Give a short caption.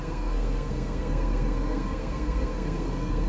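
A steady low rumbling drone under a hiss, with a thin, steady high tone running through it.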